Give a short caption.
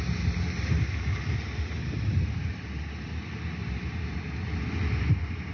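Road traffic, with the engine of an EMS truck running as it drives past close by, its tyres hissing on the road. No siren sounds.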